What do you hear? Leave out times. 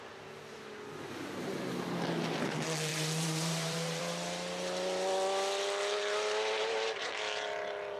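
Jaguar XJR-15 race car's 6.0-litre V12 accelerating hard past close by and pulling away, its note rising steadily through the gear.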